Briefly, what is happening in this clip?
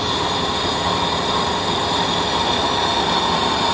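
Large engine lathe running while a boring bar cuts steel inside a thick cylinder-head blank: a steady machining noise with a held whine.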